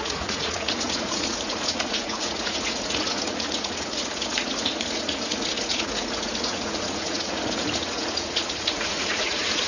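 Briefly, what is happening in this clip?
Steady rain with water dripping.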